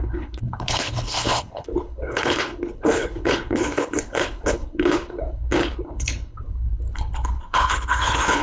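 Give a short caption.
Someone biting through the crisp chocolate coating of Magnum ice cream bars and chewing close to the microphone. Many short crunches and cracks follow one another, with wet chewing sounds between them.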